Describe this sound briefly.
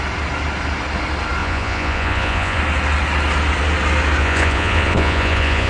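Hyundai Porter II truck's engine idling steadily, heard close up in the open engine bay.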